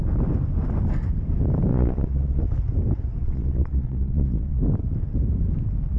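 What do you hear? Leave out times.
Wind buffeting the microphone on a fast downhill mountain-bike descent, under a constant clatter of knocks and rattles from the Norco Aurum downhill bike and its tyres over rocks and roots.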